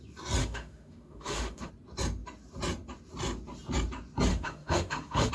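Large tailor's shears cutting through trouser cloth along a chalk line on a wooden table, a run of rasping cuts about two a second.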